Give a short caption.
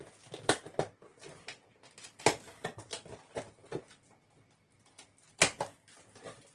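Packing tape being peeled and ripped off a cardboard box, and the cardboard flaps pulled open: a string of short, sharp rips and cardboard scrapes with a few louder ones.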